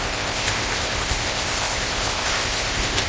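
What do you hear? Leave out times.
Steady rain falling on palm and banana leaves: an even hiss with fine, scattered drop patter and a low steady rumble underneath.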